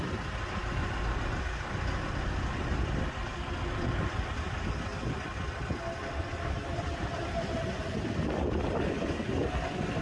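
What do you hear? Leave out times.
Heavy machinery engine running steadily with a low rumble.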